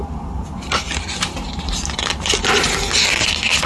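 Pages of a thick paper booklet being turned by hand, with a few light ticks of the paper followed by a longer rustle and flap of pages, loudest near the end.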